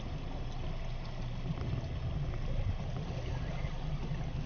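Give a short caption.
Sea water sloshing and trickling against the hull of a small open boat, with a steady low rumble underneath.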